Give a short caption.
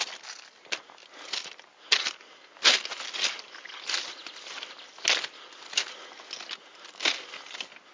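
Footsteps crunching on the gravel ballast of a railway track at a steady walking pace.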